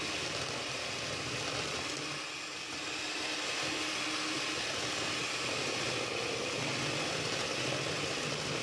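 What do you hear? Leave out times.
Hand-held electric mixer running steadily, its twin beaters whipping thin pandan cake batter in a stainless steel bowl.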